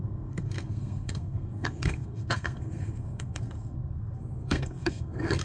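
Scattered light clicks and taps from a rifle with an EOTech EXPS holographic sight being handled and turned in the hand, the sharpest knock about four and a half seconds in, over a steady low hum.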